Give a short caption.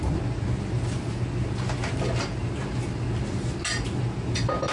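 Metal pots and pans clattering and clanking as they are rummaged through, in bunches of knocks.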